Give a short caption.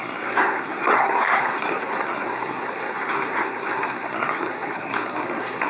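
Clear cellophane shrink wrap being peeled and crinkled off a 2011 Topps Triple Threads trading card box: a run of small crackles.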